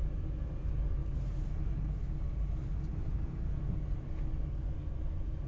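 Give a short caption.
Steady low rumble of a semi-truck's diesel engine and road noise, heard from inside the cab while driving.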